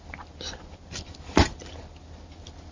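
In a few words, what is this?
eating watermelon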